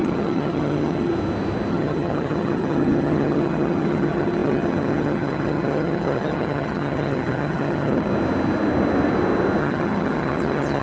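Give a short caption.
Boeing 787-8 airliner's jet engines running at low power as it rolls along the runway after landing: a steady rushing hum with a low drone.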